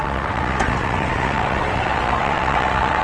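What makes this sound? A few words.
vehicle noise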